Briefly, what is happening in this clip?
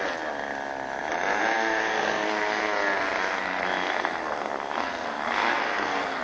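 Small engine of a radio-controlled float plane running as the model taxis on the water, a high buzz whose pitch rises and falls several times.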